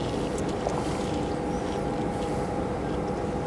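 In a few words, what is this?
machine hum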